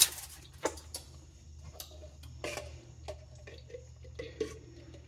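Scattered light clicks and taps of a metal spoon and a mayonnaise jar being handled while mayonnaise is spread on a bread roll, the sharpest click just after the start. A faint steady low hum sits underneath.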